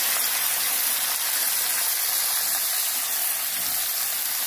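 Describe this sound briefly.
Seasoned chicken pieces sizzling loudly in hot oil and curry in a pot.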